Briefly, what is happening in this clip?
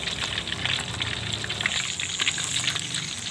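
Boiled chicken breasts deep-frying in hot oil in a wok: a steady crackling sizzle with occasional clicks, the chicken being fried only to half-done.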